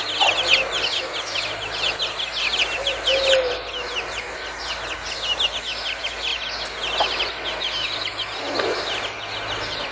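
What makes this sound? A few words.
chicken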